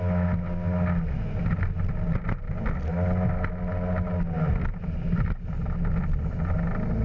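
Yamaha WaveRunner jet ski engine running at speed, its pitch dropping off and picking up again a couple of times, then settling lower near the end, with water splashing and slapping against the hull.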